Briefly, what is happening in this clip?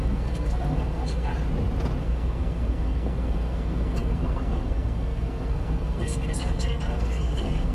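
Inside a small truck's cab on the move: a steady low drone of engine and tyres on a wet highway.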